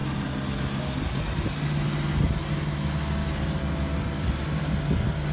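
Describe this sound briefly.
Tandem steel-drum asphalt roller running steadily with a low engine hum as it rolls over fresh asphalt.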